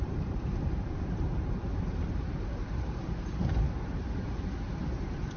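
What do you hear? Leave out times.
Steady road noise inside a car cabin at highway speed on a wet road: a low rumble of tyres and engine.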